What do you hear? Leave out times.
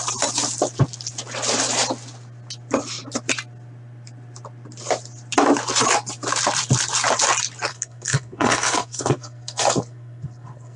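Hockey card pack wrappers being torn open and crinkled, with the cards handled by hand, in irregular rustles and sharp snaps with short pauses.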